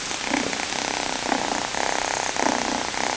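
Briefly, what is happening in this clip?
A calico kitten purring softly.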